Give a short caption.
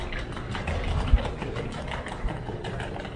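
Wheels of a rolling suitcase clattering over a tiled terminal floor: a fast, steady run of clicks over the hubbub of the airport hall.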